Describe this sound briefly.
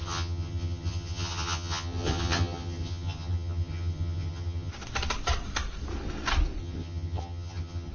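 Kitchen knife peeling the skin off a whole yellow fruit, close up.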